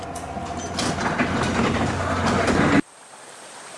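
Electric garage door opener running after its wall keypad is pressed: a steady motor hum with the door rolling up along its tracks, growing louder, then cut off suddenly about three seconds in.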